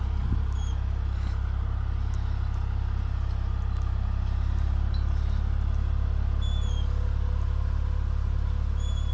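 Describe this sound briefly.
Tractor engine running steadily under load, pulling a plastic-mulch laying machine that shapes the strawberry bed with a roller, lays drip tape and covers it with plastic film.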